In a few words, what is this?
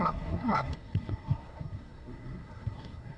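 goose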